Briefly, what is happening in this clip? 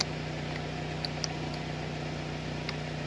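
A 2003 Saturn Ion idling with a steady low hum, and a few light clicks scattered through it.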